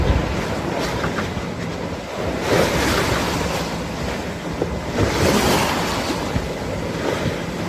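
Sea water rushing along the hull of a sailboat under way, with wind buffeting the microphone. The wash swells louder about two and a half seconds in and again about five seconds in.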